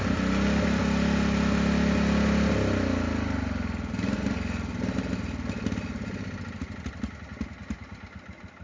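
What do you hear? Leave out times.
Small single garden-tractor engine running at a low, pulsing idle.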